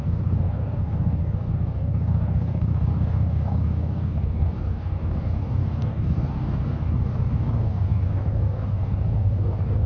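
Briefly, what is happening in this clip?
Harley-Davidson Breakout's V-twin engine running loud and steady.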